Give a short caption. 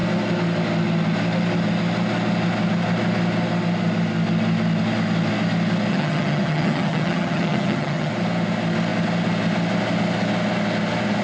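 John Deere 8100 tractor's engine working under load, driving a pull-type John Deere 3970 forage harvester that chops standing corn and blows the silage into a wagon. A loud, steady machinery drone that holds constant throughout.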